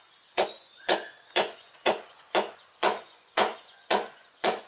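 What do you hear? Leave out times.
Wooden mallet knocking on the top of a forked wooden stake, driving it into the ground.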